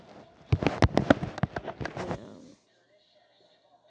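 Handling noise: a rapid, irregular run of loud clicks and knocks from fingers and a plastic Lego minifigure rubbing and bumping right against the camera's microphone, stopping under three seconds in.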